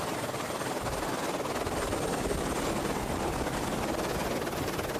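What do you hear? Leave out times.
Light single-engine helicopter of the AS350 Écureuil type, its turbine and rotor running steadily.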